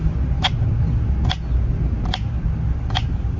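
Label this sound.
clicks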